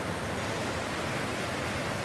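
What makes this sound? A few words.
stream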